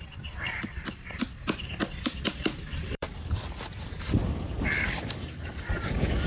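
Wooden mango crates being handled: a quick run of about eight sharp knocks in a second and a half, then a single thump about halfway through as the crates are loaded into a car boot. Faint outdoor ambience throughout.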